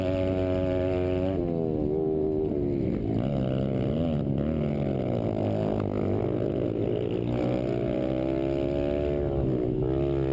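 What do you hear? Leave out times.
Pit bike engine at race pace, revving up and down continuously with throttle and gear changes, its pitch rising and falling with each shift and corner.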